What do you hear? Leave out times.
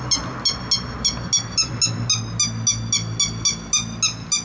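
Grey-headed lapwing giving loud, sharp, high alarm calls.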